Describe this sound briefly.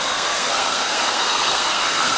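Handheld hair dryer blowing continuously to dry wet watercolour paint, with a steady high whine and a lower tone that wavers up and down as it is moved over the paper.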